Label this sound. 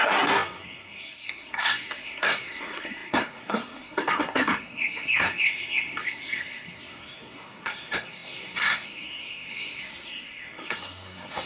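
pressure cooker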